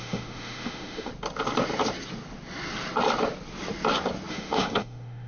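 Hand socket ratchet clicking and socket clinking on an axle mounting plate bolt, in a few short, faint bursts of clicks, cutting off near the end.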